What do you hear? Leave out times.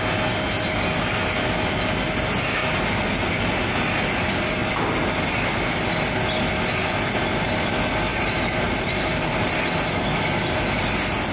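Sawdust briquette machine and its wire-mesh outfeed conveyor running steadily while pressing sawdust into briquettes: a continuous mechanical rubbing noise with a faint steady whine.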